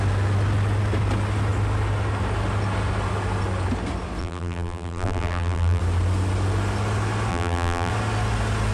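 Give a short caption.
Heavy diesel engines of a dump truck and a crawler bulldozer running hard as the truck's bed tips up to unload dirt.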